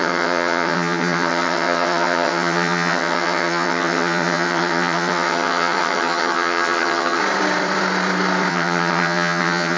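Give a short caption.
Jigsaw mounted under a homemade jigsaw table, running steadily while ripping a long pine board along the grain. The blade works hard and slowly through the rip cut, with a low hum that fades and returns a few times.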